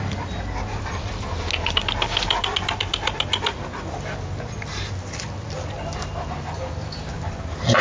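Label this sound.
dog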